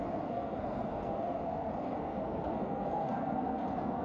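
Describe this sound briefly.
Metro train running at speed through a tunnel, heard from inside the car: a loud, steady rumble of wheels on rail.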